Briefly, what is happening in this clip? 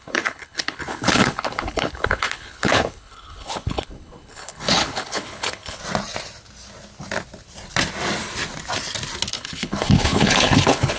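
Plastic packaging bags crinkling and rustling as items are handled and lifted out of a cardboard box, in irregular bursts with short pauses between.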